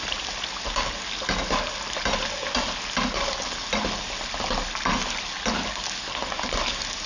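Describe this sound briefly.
Small balls of potato dough deep-frying in a saucepan of oil, sizzling steadily with many sharp crackles and pops, while a wire mesh skimmer stirs them.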